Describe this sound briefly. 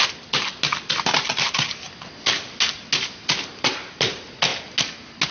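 Hand-tool work.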